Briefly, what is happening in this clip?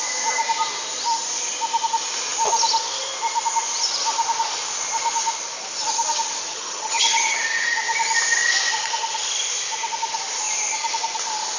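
Forest ambience.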